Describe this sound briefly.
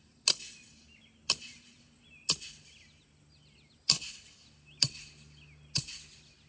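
A hammer striking a steel ground sleeve to drive it into the ground.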